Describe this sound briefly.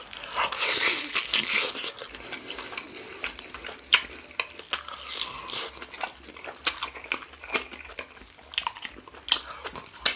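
Close-miked ASMR eating sounds: barbecue-sauced rotisserie chicken pulled apart by rubber-gloved hands and eaten, with wet, sticky smacks and sharp clicks throughout.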